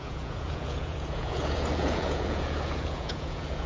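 Wind on the microphone and small waves washing against a rocky seawall: a steady low rumble under an even wash of noise.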